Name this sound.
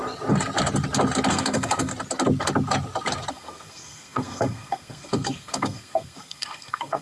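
boat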